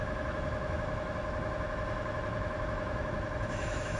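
A faint steady hum holding a few constant tones, with a brief high hiss near the end.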